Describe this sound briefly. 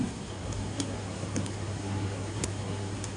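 Light clicks and taps of small tools handling a watch.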